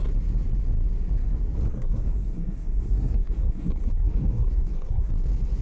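Car driving along a country road: a loud, steady low rumble of engine and road noise.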